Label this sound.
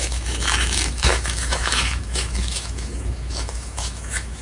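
diaper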